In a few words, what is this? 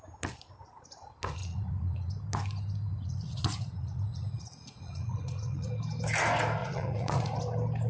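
basketball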